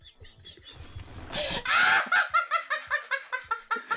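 Hearty human laughter: a breathy burst about halfway in that breaks into rapid, rhythmic ha-ha pulses.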